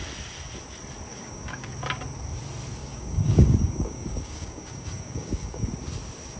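Steady high-pitched insect chirring in two unbroken tones, over soft handling noise of perlite being poured from a plastic bucket and spread by hand, with a low thump about three and a half seconds in.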